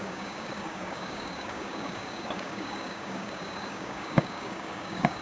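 Steady rushing background noise of a rainforest stream, with a thin high insect note pulsing about twice a second. Two sharp clicks stand out near the end.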